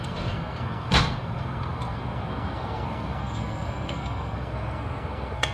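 Steady low rumble of traffic, with a single brief thump about a second in. Light clinks of cutlery on plates come near the end.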